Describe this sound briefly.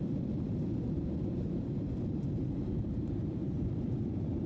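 Cabin sound of a Boeing 737-800's CFM56 jet engines. A steady hum with a faint whine while the plane taxis.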